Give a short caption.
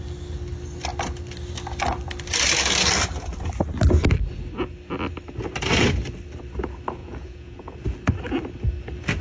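Scattered clicks and knocks of hands and tools handling a car's fuel pump module and its plastic connectors, over a steady low hum.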